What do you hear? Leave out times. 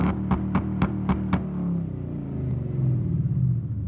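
Ford Mustang GT's 5.0-litre V8 idling through an MBRP cat-back exhaust, with throttle blips.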